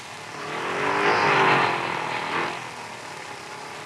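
A motor vehicle drives past. Its engine grows louder to a peak about one and a half seconds in, then fades away.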